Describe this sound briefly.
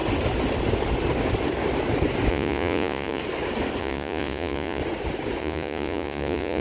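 Ocean surf breaking and washing up a sandy beach: a steady rushing noise that never lets up.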